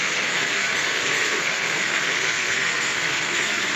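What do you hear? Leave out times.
Waterfall pouring over rock and splashing onto boulders in a shallow pool: a steady, even rush of falling water that does not change.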